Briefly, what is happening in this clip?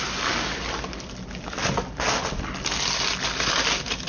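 Bubble wrap and plastic packaging crinkling as a camera lens is unwrapped by hand, in uneven spurts.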